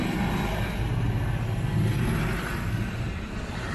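Road traffic passing: cars and a truck driving by with a steady low rumble, slightly louder about two seconds in.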